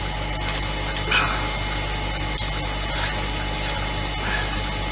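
Small clicks and taps of model parts being handled, with one sharp click about two and a half seconds in, over a steady electrical hum.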